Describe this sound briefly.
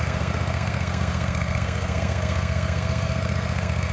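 Zero-turn riding mower's small gasoline engine running steadily, revived after sitting for a long time.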